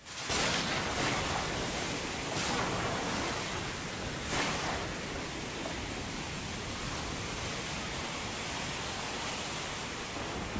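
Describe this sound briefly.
Thunderstorm soundscape.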